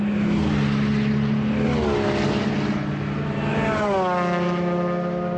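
Race car engines passing one after another on a formation lap, each engine tone dropping in pitch as the car goes by, about two and four seconds in. A steady low drone runs underneath.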